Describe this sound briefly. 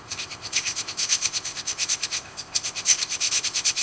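A flat file scraping quickly back and forth over the magnet rotor of a cooler water pump's impeller, in runs of fast strokes with short pauses between. It is cleaning off the dirt and scale that had built up on the magnet and stopped the impeller from turning.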